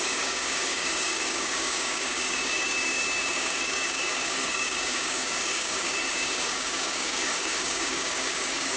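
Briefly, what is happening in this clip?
Wagner Control Pro 250M airless paint sprayer's pump motor running steadily in prime mode with its pressure dial at one, drawing paint up to fill the suction and return tubes.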